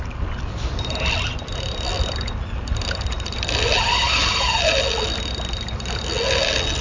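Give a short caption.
Daiwa spinning reel being cranked against the pull of a hooked fish, its gears whirring as the handle turns.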